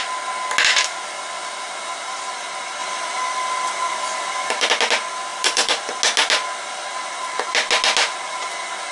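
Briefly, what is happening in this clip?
Hammer tapping glued wooden dowels into an oak workbench part: sharp knocks in quick groups. Before the knocking come four short squeaky rasps.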